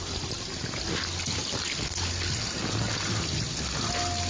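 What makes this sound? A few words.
fountain water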